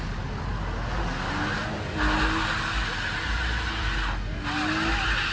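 A car's tyres spinning and sliding on wet asphalt as it drifts in circles: a hissing rush of spray that swells in three surges, the loudest in the middle, over a steady high engine note.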